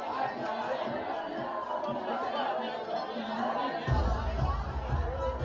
Das große Blabla Teil 2
randomly passed student party, entered and got drunk. the ever amplified volume of sounds having to surpass each other will definitely end up in terrible humanoid noise.